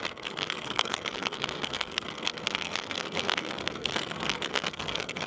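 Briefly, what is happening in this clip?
Wind buffeting the microphone of a camera riding on a bicycle at speed: a steady, loud rushing noise with constant fine flutter, typical of a fast mountain descent.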